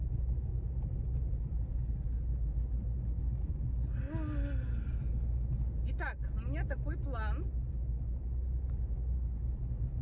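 Steady low rumble of a car's road and engine noise inside the cabin while driving. It is broken by a short vocal sound with a falling pitch about four seconds in and a second or so of the driver's voice about six seconds in.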